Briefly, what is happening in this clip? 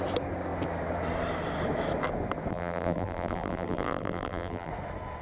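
UAZ-469 off-roader's engine running under load as it drives through rough grass.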